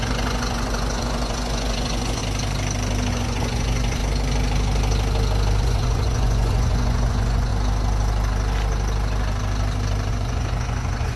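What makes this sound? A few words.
bus engine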